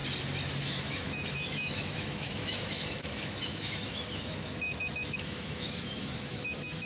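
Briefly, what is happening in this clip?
Handheld metal-detecting pinpointer beeping in short bursts of two or three high beeps as it is pushed into a dug hole: the signal that a metal target, here buried coins, lies right there.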